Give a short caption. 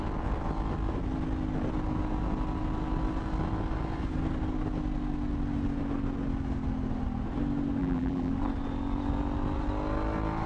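KTM Duke motorcycle engine running at highway speed, heard from the rider's seat under heavy wind rush.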